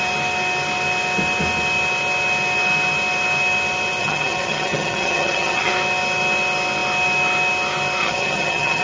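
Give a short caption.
Bee vacuum running steadily with a constant multi-tone whine, its hose sucking up bees from an opened ceiling cavity during a honey bee cutout.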